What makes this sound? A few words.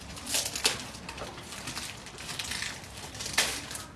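wrapping paper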